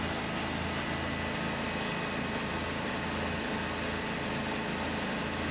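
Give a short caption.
Motorboat engine running steadily under way at speed, with the rush of water from the hull and wake.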